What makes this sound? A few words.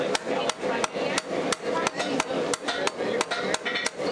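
hammer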